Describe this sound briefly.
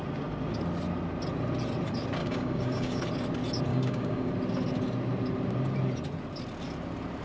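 Peterbilt 379 semi's diesel engine running as the truck manoeuvres and backs in.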